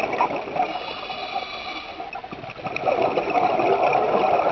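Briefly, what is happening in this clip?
Scuba diver breathing through a regulator underwater, with exhaled bubbles.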